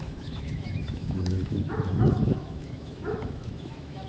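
Horse trotting on the sand footing of a dressage arena under a rider; the sound grows louder for about a second halfway through.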